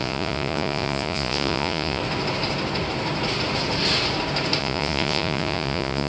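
Light, intermittent scraping of a plastic razor scraper working softened paint off a truck door, over a steady background rumble with a faint hum.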